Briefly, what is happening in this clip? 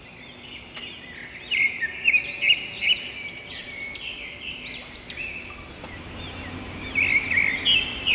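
Forest birds singing.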